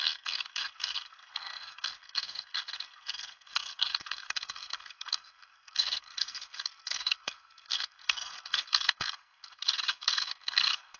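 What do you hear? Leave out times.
A knife blade sawing and scraping through corrugated cardboard in runs of rapid short strokes, with brief pauses between runs.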